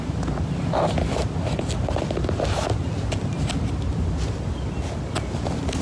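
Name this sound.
book pages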